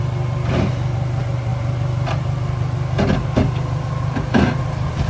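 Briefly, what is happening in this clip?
Mitsubishi L300 4x4 van's 2.4-litre 16-valve petrol engine running steadily at low revs while it crawls over sandstone rock ledges. Repeated knocks and scrapes come from the van on the rock.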